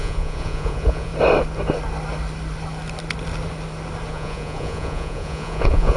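Water rushing and wind buffeting the microphone of a camera riding a banana boat towed at speed, over a steady low hum. Loud sudden jolts of wind and spray hit the microphone near the start and again near the end.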